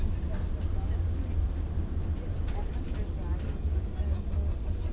cologne, in strassenbahn, nächster halt heumarkt
in strassenbahn - haltestellenansgae und durchsage des fahrers
soundmap nrw: social ambiences/ listen to the people - in & outdoor nearfield recordings
21 January 2009